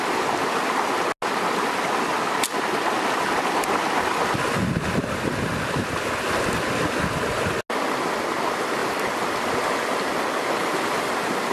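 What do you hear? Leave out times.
Shallow rocky river rushing steadily over a small cascade, a constant wash of water noise.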